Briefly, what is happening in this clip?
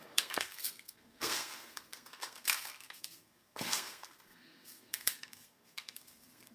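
Handfuls of dry flakes rustling as they are dropped into a steel cylinder mold, in a string of short, sharp bursts.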